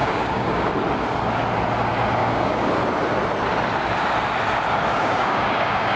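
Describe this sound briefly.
Continuous motorway traffic passing below: tyre roar and engine noise from lorries and cars on a dual carriageway, rising and falling gently as vehicles go by.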